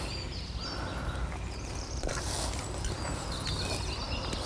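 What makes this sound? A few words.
ambience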